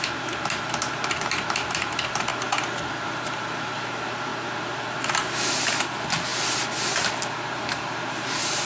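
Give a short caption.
Computer keyboard keys being pressed in quick runs of clicks, the arrow, Enter and Esc presses that step through the BIOS voltage menus.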